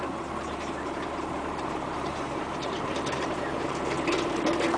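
Komatsu PC200 excavator heard from inside its cab, its diesel engine running steadily as the upper structure swings. A few short clicks or knocks come near the end, the loudest about four and a half seconds in.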